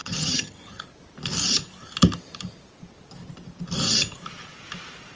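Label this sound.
sharpening stone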